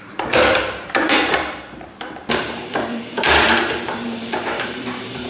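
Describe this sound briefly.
Hand tools striking and working a small piece of silver against steel.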